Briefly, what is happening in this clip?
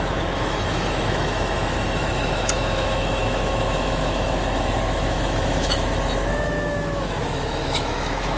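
Heavy tow truck's diesel engine running steadily under load, its pitch wavering a little.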